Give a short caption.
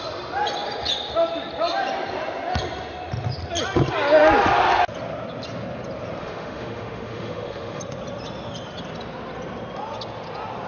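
Basketball game sound in an arena.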